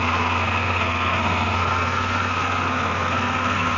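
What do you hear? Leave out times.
Honda CB 300R's single-cylinder, fuel-injected engine idling steadily, freshly rebuilt with a new cylinder head.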